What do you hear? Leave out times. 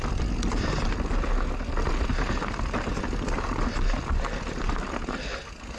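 Full-suspension 29er mountain bike (a Giant Reign Advanced Pro 29) riding down a rough dirt and rock trail: tyres running over dirt and stones with a constant rattle and frequent sharp knocks from the bike, louder in bursts over rougher ground.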